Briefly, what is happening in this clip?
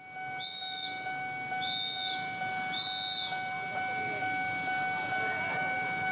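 KAI passenger coaches rushing past close by, wheels clattering over the rails.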